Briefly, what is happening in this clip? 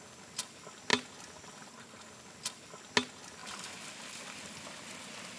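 Cooking at a large biryani pot.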